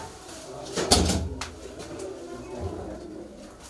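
Low, repeated cooing calls from a bird. About a second in there is a loud thump with a crack, and a short click follows just after.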